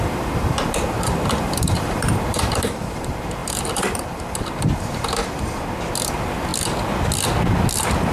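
Ratcheting wrench clicking in short, irregular runs as it drives a self-tapping screw into a plastic cable bracket. Louder knocks of handling come near the end.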